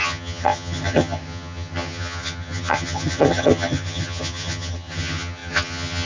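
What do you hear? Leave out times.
Wooden rolling pin rolling out dough on a wooden board: rubbing strokes with irregular light knocks and clacks, over a steady low hum.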